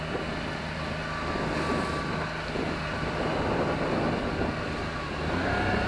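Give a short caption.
A MacGregor 26-X's outboard motor running steadily with the boat under way, with wind buffeting the microphone.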